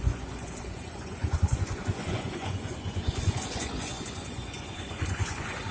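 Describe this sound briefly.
An engine running steadily amid busy street noise, with scattered clicks and knocks.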